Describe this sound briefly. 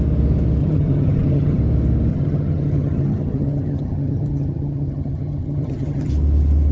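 Steady low rumble of a vehicle in motion heard from inside its cabin.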